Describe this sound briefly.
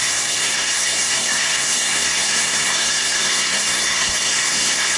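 Mr Heater Big Maxx 80,000 BTU gas unit heater starting up.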